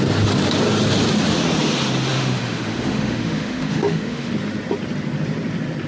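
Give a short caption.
Off-road vehicle's engine running under load, heard from inside the cabin, as it ploughs through a deep water crossing.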